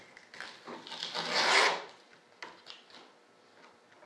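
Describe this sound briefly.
Hand-trimming the edge of a vacuum-bagged foam model-airplane part: irregular scraping and rubbing strokes.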